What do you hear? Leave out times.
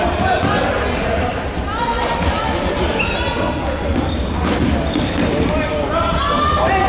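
Indoor ultimate frisbee game: players calling and shouting to each other across an echoing sports hall, with running feet thudding on the wooden court floor.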